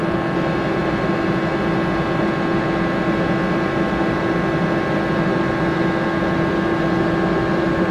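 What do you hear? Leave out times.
NJ Transit ALP-45A locomotive standing at the platform with its on-board equipment running: a steady hum with several held tones.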